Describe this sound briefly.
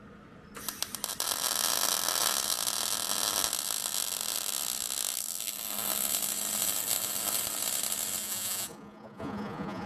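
Wire-feed (MIG) welder arcing on a steel race-car control arm.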